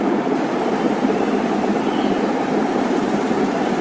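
Steady, even background hum with no distinct events.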